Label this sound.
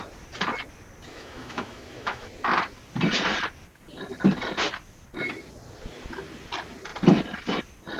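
movement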